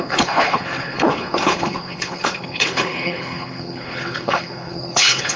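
Steel parts of a 330 conibear trap clinking and clanking as its springs are worked loose and handled: a string of short, sharp metal knocks, the loudest just before the end.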